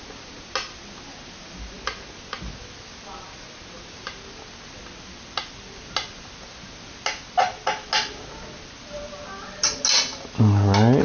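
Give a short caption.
Scattered small hard clicks and taps of a hand screwdriver and metal parts being handled as screws are driven into an RC truck's aluminum chassis brace.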